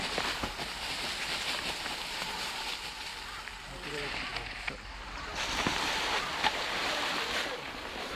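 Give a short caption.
Mountain bike tyres rolling over dry fallen leaves and dirt, with wind buffeting the microphone as the bikes move.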